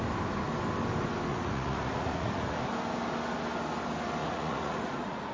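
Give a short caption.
An engine-driven generator running steadily, with a constant low hum and a few steady tones.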